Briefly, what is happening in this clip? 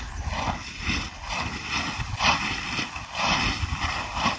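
A plastic tarp rustling and crinkling in irregular swishes as it is rubbed and waved against a saddled horse.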